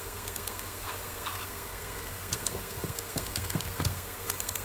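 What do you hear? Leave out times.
Typing on a computer keyboard.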